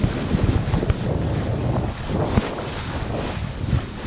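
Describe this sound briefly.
Wind buffeting the microphone over water rushing and splashing past the bow of a small sailboat under way, in uneven gusts.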